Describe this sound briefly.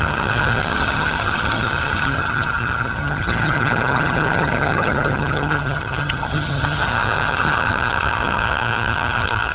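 Scuba diving heard underwater through a camera's waterproof housing.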